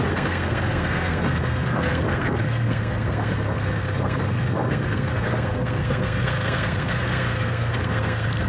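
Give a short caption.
Husqvarna Svartpilen 401's single-cylinder engine running steadily while riding, its note rising and falling a little with the throttle.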